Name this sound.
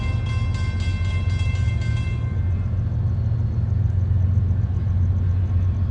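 train horn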